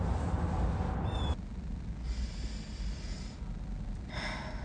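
A person breathing: two audible breaths, the second about two seconds after the first, over a low steady background noise that drops about one and a half seconds in.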